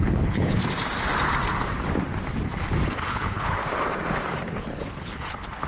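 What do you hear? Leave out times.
Wind buffeting the microphone during a fast ski descent, with the hiss and scrape of ski edges on packed, groomed snow swelling and fading through the turns.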